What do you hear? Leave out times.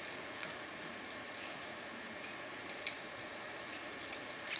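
Light, irregular metallic clicks and ticks of a lock pick working the pin tumblers of a cruciform-key padlock.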